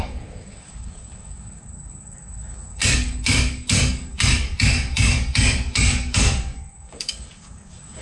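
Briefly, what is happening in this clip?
Hammer blows on a wrench fitted to a seized, torch-heated axle backing-plate nut, metal striking metal to shock the nut loose: three quick blows.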